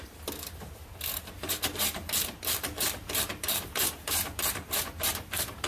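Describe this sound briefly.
Hand ratchet wrench clicking in quick runs as the door-hinge bolts are turned.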